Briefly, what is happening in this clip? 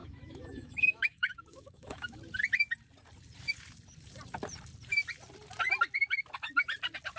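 Chickens clucking in a steady low run of repeated calls.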